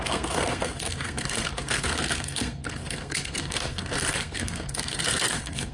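Plastic blind-bag packet crinkling as it is handled, then torn open, with dense irregular crackling.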